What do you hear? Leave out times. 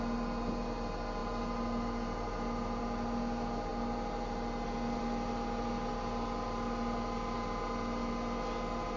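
Nomura NN-32YB2 CNC lathe turning bar stock: a steady whine from the spindle and drives, holding several tones.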